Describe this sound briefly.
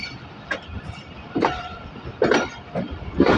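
Passenger coach wheels clacking over rail joints and points at low speed, heard from aboard the moving train.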